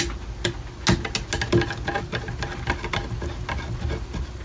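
Screwdriver tightening the buttstock screw on a Henry .22 lever-action rifle: irregular small metal clicks and ticks as the blade turns in the screw head, with a sharper click just after the start and another about a second in.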